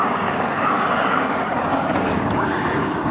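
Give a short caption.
Steady rushing roar of hard plastic wheels rolling fast on asphalt, mixed with wind on the microphone.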